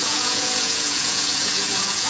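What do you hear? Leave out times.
Linguine cooking directly in tomato sauce in a wide steel frying pan, all'assassina style, sizzling steadily as it is stirred.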